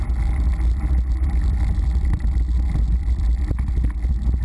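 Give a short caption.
Mountain bike riding fast down a dirt singletrack, heard through a camera mounted on the bike: a constant loud, deep rumble of tyres on the trail, the bike's rattle and wind on the microphone.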